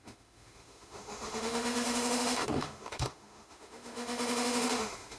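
A small electric motor whining steadily twice, each run building up over about a second, with two sharp knocks between the runs.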